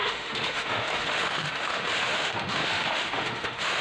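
Aluminium foil crinkling and crackling as it is pressed and crimped down around the rim of a baking dish to cover it, a continuous run of irregular crackles.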